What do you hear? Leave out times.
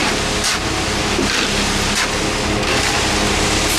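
Wet concrete sliding off a mixer truck's chute and being shovelled into a trench, a constant gritty scraping and crunching with many small knocks, over the steady hum of the concrete truck's engine.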